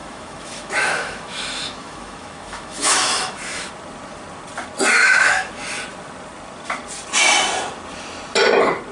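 A man breathing out hard with each rep of heavy dumbbell shrugs, a forceful breath about every two seconds. Near the end of the set two louder, more strained breaths come closer together.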